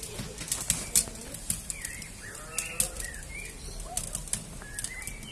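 Birdsong: short whistled notes that rise and fall, mixed with frequent sharp clicks.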